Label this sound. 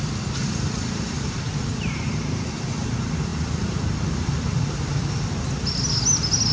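monkey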